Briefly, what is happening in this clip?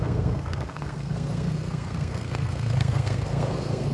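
Motorcycle engines running as a group of motorcycles rides slowly together, the rider's own sport bike close to the microphone.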